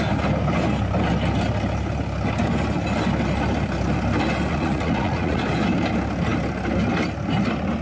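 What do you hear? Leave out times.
Mahindra 475 DI tractor's diesel engine running under load, driving a Shaktiman rotavator that churns dry soil.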